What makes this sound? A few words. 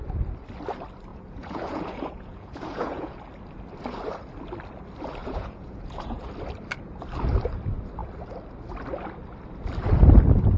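water lapping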